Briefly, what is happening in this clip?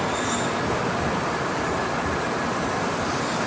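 N700-series Shinkansen train running slowly alongside the platform, a steady loud rush of wheels and running gear as its cars pass.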